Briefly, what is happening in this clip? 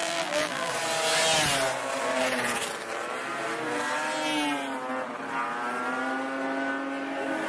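Several vintage racing snowmobiles with two-stroke engines running hard at high revs as a pack passes close by. Their pitch drops and climbs again several times as sleds go by and get back on the throttle.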